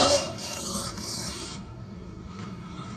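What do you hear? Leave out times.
A loud engine accelerating hard.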